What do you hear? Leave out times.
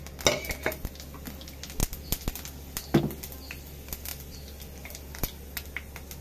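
Scattered light clicks and clinks of utensils against a nonstick pan, with fennel and fenugreek seeds crackling in hot oil, over a steady low hum.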